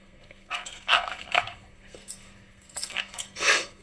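Metal tongs clinking against a steel plate of boiled corn kernels: about five short, sharp clinks, the last one near the end the longest and loudest.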